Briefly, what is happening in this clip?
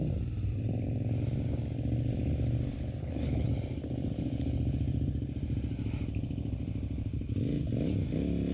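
Adventure motorcycle engine idling steadily close by.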